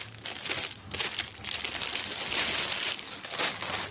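Thin clear plastic packaging bag crinkling and rustling in irregular bursts as a garment is pulled out of it by hand.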